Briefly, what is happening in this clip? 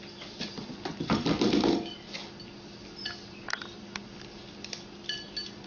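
Dishes and cutlery clinking and clattering in irregular taps and knocks over a steady low hum.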